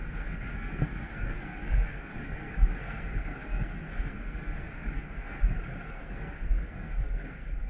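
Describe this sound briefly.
Wind rushing over a rider-mounted GoPro on a galloping horse, a steady hiss.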